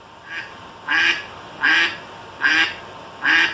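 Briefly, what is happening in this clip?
A duck quacking in a steady series: one faint quack.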